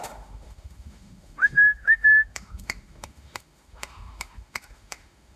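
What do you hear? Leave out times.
Person whistling, short whistles that each start with a quick upward sweep.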